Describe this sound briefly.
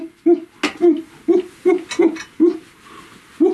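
A puppeteer's voice wordlessly vocalising a tango tune in short 'da-da' syllables.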